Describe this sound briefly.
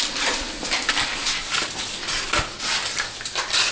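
Light handling sounds of jewelry, a paper display card and a small cardboard box being set out by a gloved hand: scattered small clicks and taps.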